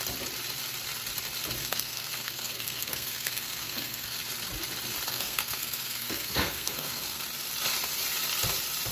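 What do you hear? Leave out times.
Ground chicken and rice sizzling in a hot ceramic-coated sauté pan, with a steady frying hiss, while a wooden spoon stirs and scrapes through it, knocking against the pan now and then.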